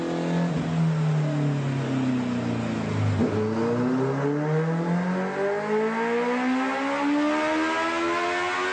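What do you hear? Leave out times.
Honda CBR650F inline-four with a Scorpion aftermarket exhaust, run on a rolling-road dynamometer.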